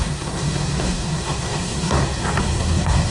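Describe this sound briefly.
Hand-held lever can opener punching and prying its way around the rim of a steel can.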